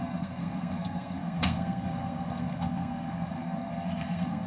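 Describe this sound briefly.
Cumin and masala frying in hot oil in a pan during tempering, a steady low sizzle with a few sharp clicks of a spoon against the pan.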